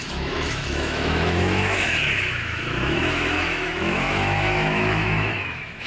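Motor scooter engine running and revving as it rides past close by, its pitch rising and falling, then dying away about five seconds in.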